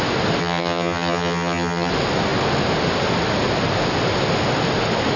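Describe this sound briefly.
Steady, even rush of ocean surf breaking along a beach, mixed with wind.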